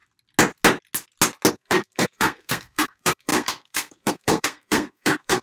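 Bubble wrap being popped by hand: a run of sharp pops, about four a second, starting about half a second in.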